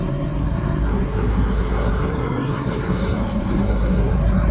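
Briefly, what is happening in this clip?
Diesel freight locomotives pulling a heavy train upgrade, their engines' low, steady drone growing louder as the train approaches. Faint bird chirps come through above it.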